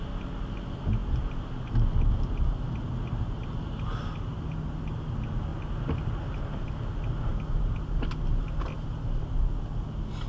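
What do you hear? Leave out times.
Road and engine rumble heard inside a moving car on a wet road.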